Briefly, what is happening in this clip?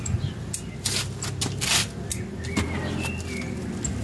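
Bonsai scissors snipping shoots and leaves off a Chinese privet: about ten short, sharp snips at irregular intervals, over a low steady hum.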